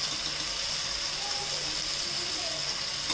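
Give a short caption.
Sliced onions, green chillies and ginger-garlic paste sizzling in hot oil in an aluminium pressure cooker as they are stirred with a slotted spoon. A steady frying hiss.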